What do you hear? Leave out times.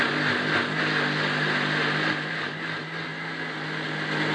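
Panasonic countertop blender grinding chopped spices with water into a paste.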